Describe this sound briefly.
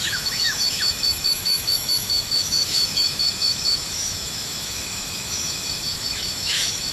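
Insects trilling.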